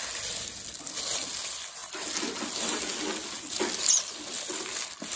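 A hand in a thin plastic glove mixing and tossing chopped chives in a stainless steel bowl: the plastic of the glove and the chives rubbing against each other and against the bowl.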